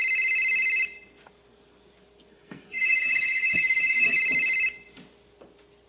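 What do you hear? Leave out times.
Telephone ringing with a trilling ring tone.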